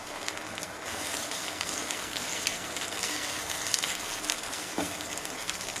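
A spatula stirring cooked wheat rava upma in a nonstick pan, a soft scraping with a faint sizzle from the hot pan, a little louder through the middle of the stretch.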